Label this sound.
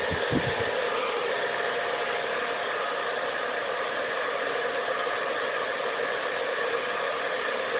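hair dryer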